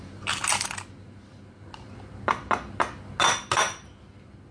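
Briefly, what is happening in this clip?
Eggs being cracked on the rim of a ceramic bowl.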